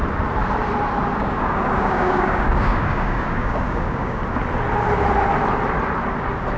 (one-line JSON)
{"title": "Pulaski Bridge, Long Island City, NY, Verenigde Staten - Bridge traffic", "date": "2019-11-04 16:33:00", "description": "Zoom H4n Pro", "latitude": "40.74", "longitude": "-73.95", "altitude": "4", "timezone": "America/New_York"}